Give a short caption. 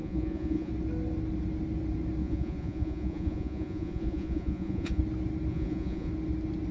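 Cabin noise inside a Boeing 767-300ER taxiing: a steady engine drone with a low rumble beneath.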